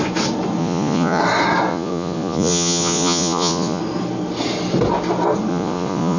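Handling noises: a burst of rustling lasting about a second, starting two and a half seconds in, and a few light knocks, over a steady low hum.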